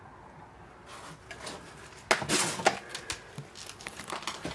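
Footsteps crunching over fallen plaster and debris on a floor: irregular crackling and crunching, loudest in a cluster of crunches about two and a half seconds in.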